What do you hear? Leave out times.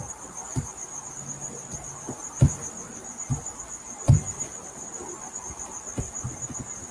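Scattered sharp clicks and taps at irregular intervals, fitting computer mouse or keyboard clicks while zooming in on a screen. A faint, steady high-pitched tone runs underneath.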